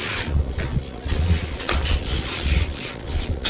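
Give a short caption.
Stack of newsprint sheets rubbing and sliding on a hardboard drawing board as hands push them under the metal clips and straighten them, with a few soft knocks.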